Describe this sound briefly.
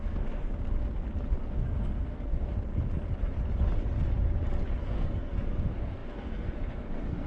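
Steady rumble of a bicycle rolling over a brick-paved street, with wind on the microphone.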